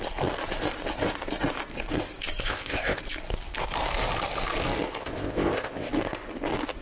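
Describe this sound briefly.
A person chewing mouthfuls of shaved buckwheat ice, a dense, unbroken run of crisp crunches and crackles picked up close to the mouth by a lapel microphone.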